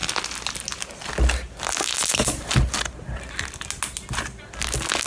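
Crunchy slime with floam beads squeezed and kneaded by hand, giving crackling and popping in bursts: the loudest around one and a half seconds in and again near the end.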